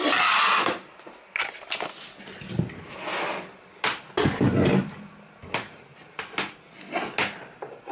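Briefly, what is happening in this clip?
Handling noise from a mains plug, its cable and a rocker-switch box: scattered clicks and knocks.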